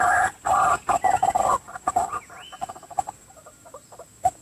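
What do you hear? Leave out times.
White-breasted waterhen calls played to lure the bird.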